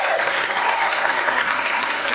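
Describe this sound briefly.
Audience applauding steadily.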